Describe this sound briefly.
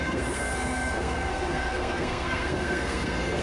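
Bilevel commuter rail coaches rolling past at close range, wheels rumbling and clacking over the rails, with a steady ringing from the grade-crossing signal.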